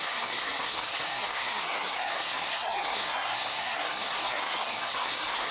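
Waterfall pouring over a rock face into a shallow pool: a loud, steady rush of falling water.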